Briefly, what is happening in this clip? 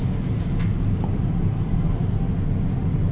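Inside a high-speed passenger elevator car as it climbs: the steady low rumble of the ride, with a few faint clicks.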